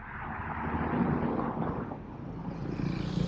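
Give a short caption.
Road and traffic noise heard from an open-top car driving through city streets.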